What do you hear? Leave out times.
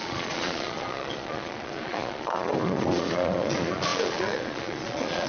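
Bowling alley din: steady background chatter of many voices, broken by several sharp crashes and thuds of balls and pins on the lanes.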